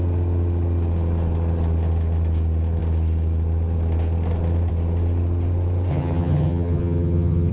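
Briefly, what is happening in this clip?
Humber Pig's Rolls-Royce B60 straight-six petrol engine running on a test run. Its speed changes a few times.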